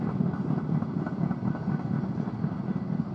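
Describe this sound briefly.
Train rolling along the track out of view: a dense rumble with rapid wheel clatter on the rails, slowly fading.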